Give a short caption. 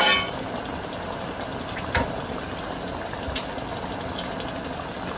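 Pot of egusi soup simmering on the stove, a steady low bubbling hiss.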